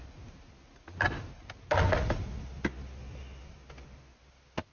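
A few faint clicks and knocks of hands handling things on a workbench, the loudest a single knock about two seconds in, with two quick ticks near the end; otherwise near silence.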